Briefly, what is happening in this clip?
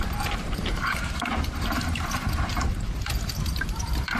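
Handling noise from a green mesh collapsible fish bait trap: irregular rustling, crackles and sharp clicks as the net and its frame are moved about, over a low rumble.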